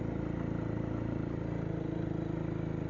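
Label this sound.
motorcycle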